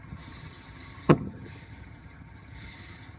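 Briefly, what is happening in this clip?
A chip-carving knife slicing into a wooden board in short scraping strokes, with pauses between cuts. Two sharp knocks.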